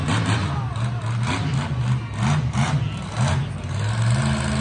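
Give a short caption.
Monster truck engine revving hard as the truck drives across the dirt arena.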